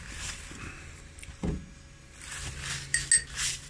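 A metal spoon scraping in a ceramic bowl, with one sharp ringing clink a little past three seconds in that is the loudest sound; a soft thump about one and a half seconds in.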